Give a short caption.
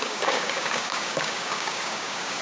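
A Saint Bernard puppy's food bowl being pushed, dropped and carried across gravel: irregular scrapes and knocks of the bowl on the stones, mixed with the crunch of the puppy's paws on the gravel.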